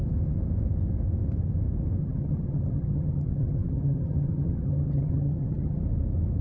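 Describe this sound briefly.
Airbus A320-family airliner's jet engines and airflow heard from inside the cabin as the aircraft rolls along the runway: a steady, loud low rumble with a faint whine over it.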